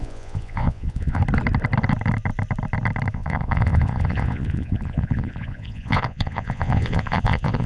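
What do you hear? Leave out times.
Scuba divers' exhaled bubbles rushing out of their regulators, heard underwater through the camera housing: a dense bubbling crackle with a low rumble, coming in long bursts with short pauses between breaths.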